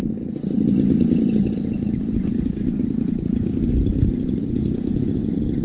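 Engines of a giant-scale P-38 Lightning model airplane running steadily, heard from a distance as a low rumble.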